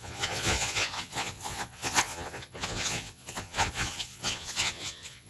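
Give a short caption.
Folded paper instruction leaflets rustling and crinkling in the hand, a dense run of irregular crackles.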